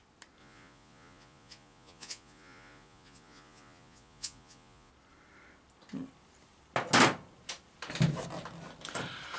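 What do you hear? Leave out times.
Small sharp metallic clicks of pliers fitting C-clips onto small shafts, at irregular intervals.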